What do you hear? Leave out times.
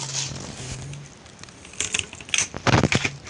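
Handling noise: hands fumbling with a plastic Super 8 film reel and its box close to the microphone, rustling and clattering.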